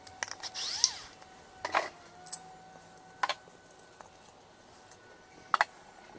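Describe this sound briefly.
Electric angle grinder switched on, spinning a tin can on its spindle inside a frying pan.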